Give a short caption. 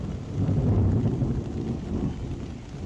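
Heavy rain falling steadily on a tent, with thunder rumbling in.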